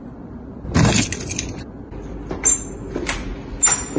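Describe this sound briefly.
A bunch of keys jangling, with metal clicks as a door is handled.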